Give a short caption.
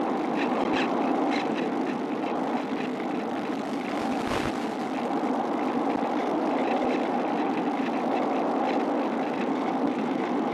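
Steady rushing airflow noise around a Cularis model glider gliding in with its electric motor off.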